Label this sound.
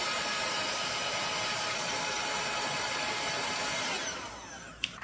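air blower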